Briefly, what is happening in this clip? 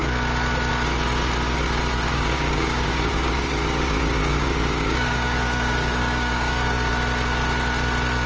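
Engine of a County Line 32-ton log splitter running steadily, its note shifting several times under the changing load of splitting logs.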